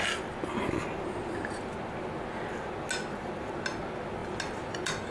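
Fork and knife working through a stuffed baked potato, tapping against a ceramic plate: faint, with a few sharp clicks, most of them in the second half.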